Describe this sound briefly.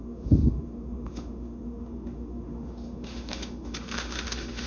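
Soft, scattered rustles and crinkles of a trading card being slid into a clear plastic sleeve and handled, over a steady low hum.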